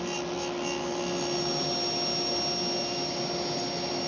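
Table saw running steadily with a steady hum while a board is pushed across the blade at an angle, the teeth taking a shallow sideways cut to form a cove. A thin high whine joins about a second in.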